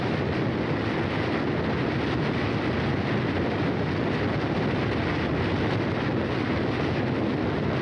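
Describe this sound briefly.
Steady rushing wind noise buffeting the microphone on an open boat.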